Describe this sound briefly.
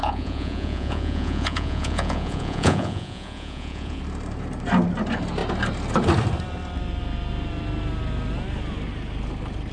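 A farm vehicle's engine running with a steady low drone, with sharp cracks and scraping as pruned grapevine canes are pulled from the trellis wires.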